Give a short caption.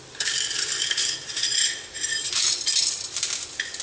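Chana dal crackling in a little hot oil in an iron wok.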